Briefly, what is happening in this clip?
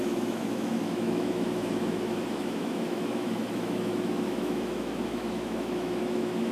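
Steady low hum of a Tokyo Metro Chiyoda Line train standing at an underground platform with its doors shut. The pitch stays level, so the train is not yet pulling away.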